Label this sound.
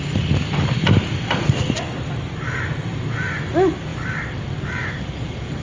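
crow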